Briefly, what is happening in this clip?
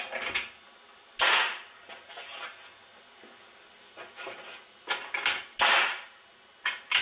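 Nail gun driving nails into 2x4 window framing.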